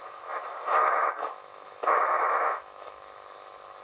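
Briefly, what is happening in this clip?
Shortwave receiver hiss and static from a WS 38 Mk2 valve army transceiver as its tuning dial is turned.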